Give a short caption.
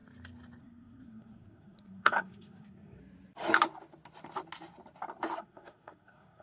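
Hard plastic PVC parts clicking and knocking on a wooden table in a few sharp strokes.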